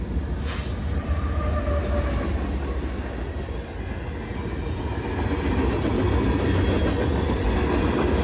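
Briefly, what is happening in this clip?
Freight train led by BNSF 5027, a GE C44-9W diesel locomotive.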